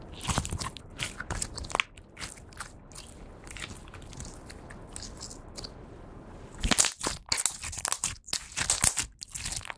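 Hands working a glossy pink slime made of clear slime coloured with lipstick and pearl makeup, making sharp sticky clicks and pops. A few clicks come in the first two seconds, then it goes quieter. In the last three seconds, as the slime is squeezed into a ball, there is dense, loud popping.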